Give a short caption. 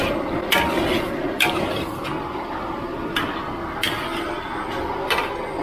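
Metal spatula stirring chicken offal and holy basil in a wok, with six sharp clanks against the pan spread through it over a steady rushing noise.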